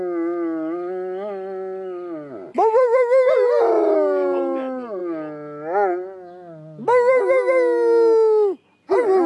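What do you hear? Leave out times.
German Shepherd dog howling in a run of long howls, each sliding down in pitch, set off by a noon siren.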